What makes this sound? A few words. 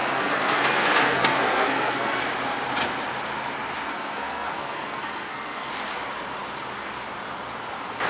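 road traffic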